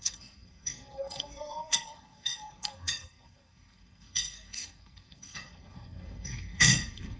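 Wet lip smacks and mouth clicks from eating with the hands and licking the fingers: a dozen or so short, sharp clicks at irregular intervals, the loudest about six and a half seconds in.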